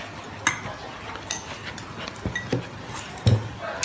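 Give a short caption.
Utensil clinking and scraping against a bowl as batter is stirred, in irregular clicks and knocks.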